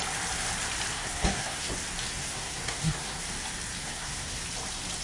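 Overhead shower running: a steady spray of water pouring down onto a person and the shower floor, with a soft thump about one and a half seconds in.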